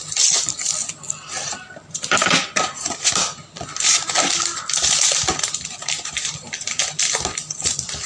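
Printed wrapping on a jumbo cup-noodle bowl being torn open and crinkled by hand, in irregular bursts, the loudest about a second and two seconds in.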